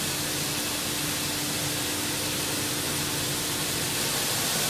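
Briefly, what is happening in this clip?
Plastic waste washing line machinery running: a steady din of motors with a strong hiss and a steady hum.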